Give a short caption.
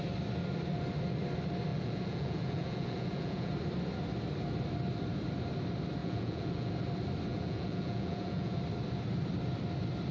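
Mark VII Aquajet XT touchless car wash gantry running steadily as it passes the car: a constant rushing noise with a steady whine over it, heard from inside the car.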